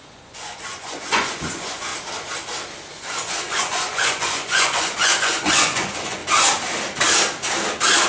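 Hand saw cutting through PVC pipe in quick back-and-forth strokes, about three a second, growing louder from about a third of the way in.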